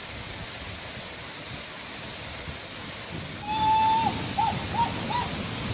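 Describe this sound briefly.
Waterfall: a steady rush of heavily falling water.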